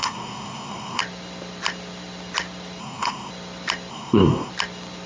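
Eight short, sharp clicks, mostly about two-thirds of a second apart with one longer gap, tapping out a clave rhythm. A brief faint hum is heard about four seconds in.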